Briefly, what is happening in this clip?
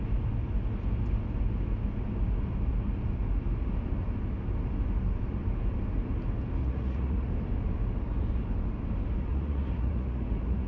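Car driving at a steady speed, heard from inside the cabin: an even, deep noise of tyres, wind and engine that holds constant throughout.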